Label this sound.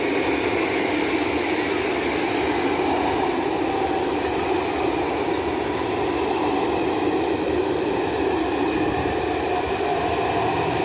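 freight train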